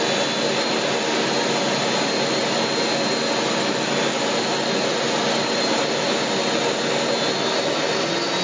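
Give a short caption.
BAC Strikemaster's Viper turbojet running, heard from inside the cockpit.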